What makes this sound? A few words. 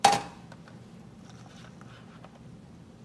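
plastic bottle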